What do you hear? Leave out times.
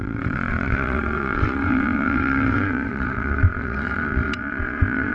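Race ATV engine heard onboard, running hard at high revs, dropping off briefly several times as the throttle is let off and picking back up, with frequent short thumps.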